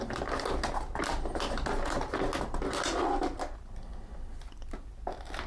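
A metallic anti-static bag crinkling and rustling as it is handled and lifted out of a cardboard box, with light taps and scrapes against the box. It goes quiet for about a second and a half about three and a half seconds in, then rustles again.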